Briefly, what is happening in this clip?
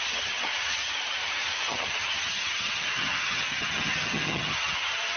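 Pressure washer's high-pressure water jet hissing steadily as it blasts grime off the stone face of a monument.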